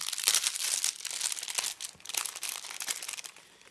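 Product packaging crinkling and crackling as it is handled and opened. The crackles are dense at first and die away near the end.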